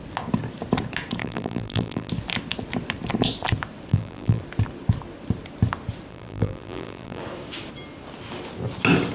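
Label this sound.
chocolate chips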